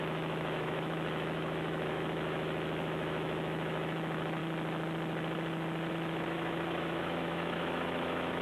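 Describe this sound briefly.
Loaded Peterbilt log truck's diesel engine running through loud exhaust pipes on a steep downhill grade, a steady drone whose pitch shifts slightly a few times.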